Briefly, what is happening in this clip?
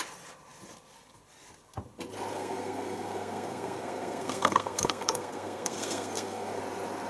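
Beko WMA510 washing machine filling for its pre-wash.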